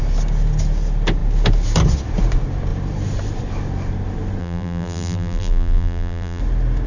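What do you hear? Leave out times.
The Silverado's 3.0-litre Duramax inline-six turbo diesel runs at low speed, heard from inside the cab as a steady low hum that shifts a little with load.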